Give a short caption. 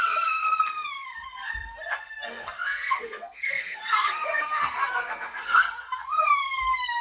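A group of people laughing hard together, with shrieking, high-pitched laughs.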